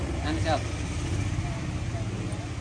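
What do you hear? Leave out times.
A steady low motor rumble, like an engine idling.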